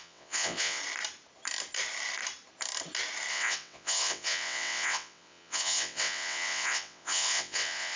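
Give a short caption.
Rotary dial of an AT&T 323 candlestick telephone being pulled round to the finger stop and whirring back, one digit after another, with short pauses between. The spring return sends the clicking dial pulses that the line analyzer reads as digits.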